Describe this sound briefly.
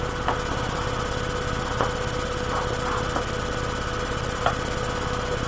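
Steady electrical hum and hiss of the recording.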